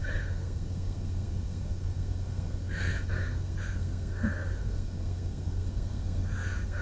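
A sick person sniffling through the nose: short, quick sniffs in groups of two or three, several times, over a steady low hum.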